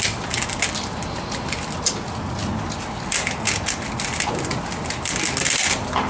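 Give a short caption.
3x3x3 speedcube being turned fast by hand during a timed solve: bursts of quick plastic clacking with short pauses between them.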